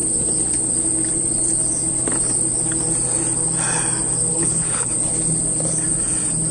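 A steady, unbroken high-pitched chorus of forest insects, with a few faint soft ticks as rice is scooped by hand from a plastic container.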